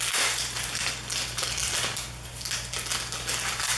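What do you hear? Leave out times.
Clear plastic bag crinkling and rustling as a camera strap is worked out of it, with a few sharper crackles.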